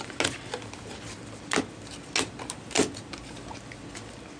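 Panini Prizm basketball trading cards being flipped through by hand, giving four faint, sharp clicks as each card is slid off the front of the stack and its edge snaps against the others.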